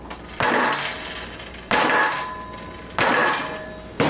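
Sledgehammer striking the reinforced toe of a safety work shoe resting on a wooden table: three heavy blows about 1.3 seconds apart, each dying away with a short ring.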